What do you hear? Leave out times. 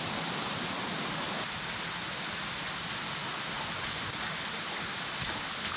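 Steady rush of a shallow, rocky forest stream running over stones.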